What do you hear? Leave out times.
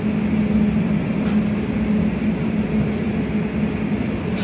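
Steady running hum inside a moving Class 345 electric train carriage, with a constant low tone under the rolling noise.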